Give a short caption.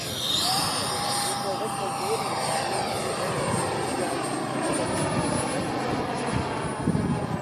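Electric ducted-fan RC speed model with a Wemotec Flüsterimpeller, hand-launched and climbing away under power.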